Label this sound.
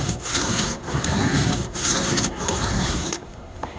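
sharpening stone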